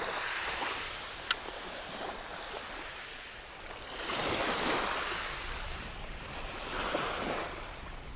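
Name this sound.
waves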